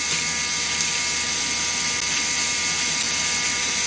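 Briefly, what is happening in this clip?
Sharp clicks and knocks of hard plastic coaster cars being handled.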